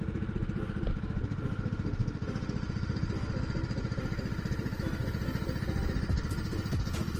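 Outrigger boat's small engine running steadily, a fast even pulsing, with wind and water noise over it. A short chime sounds at the very start.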